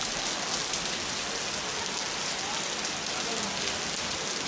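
Steady hiss of falling, splashing water with a fine patter of drops.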